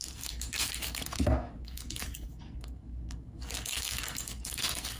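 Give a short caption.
Trading cards being handled and sorted: three spells of dry paper-and-plastic rustling, each ending in a light knock as a card is set down.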